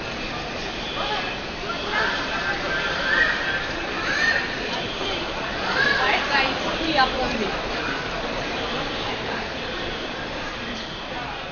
dubai, airport, transportation belt
gliding on a people transportation belt at dubai airport inside a reflective hall among hundres of travellers coming from all kind of countries
international soundmap - social ambiences and topographic field recordings
14 February 2011, 11:48